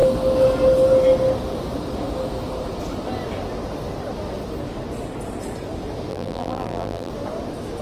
Antwerpen, Belgique - Tramway
On a tight curve, two tramways circulate into the Groenplaats station.
Antwerpen, Belgium, August 2018